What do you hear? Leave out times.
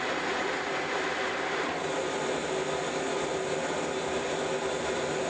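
Table power feed of an Abene VHF-3 milling machine running steadily: the feed motor and feed gearbox drive the table through a telescopic shaft, giving a steady mechanical hum with several whining tones.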